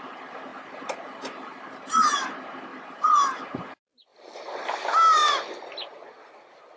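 American crow calling: two short caws falling in pitch, then a longer caw about four and a half seconds in. The sound drops out briefly just after three and a half seconds in.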